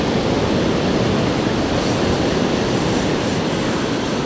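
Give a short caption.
Ocean surf breaking and washing up a sandy beach: a steady, unbroken rush of waves.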